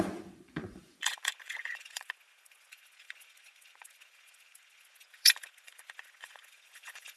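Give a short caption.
Plastic Square-1 puzzle being turned by hand: light clicks and clatter of its layers and pieces.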